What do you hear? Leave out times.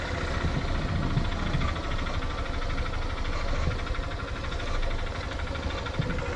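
A vehicle engine running steadily.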